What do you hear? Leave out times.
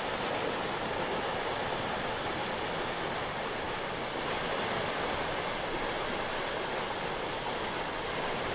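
Steady rushing of river water, an even wash of noise without any engine tone.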